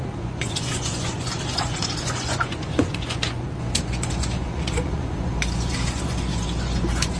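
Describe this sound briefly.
Plastic water bottles being handled and their screw caps twisted, giving scattered small clicks and crinkles of plastic over a steady low hum.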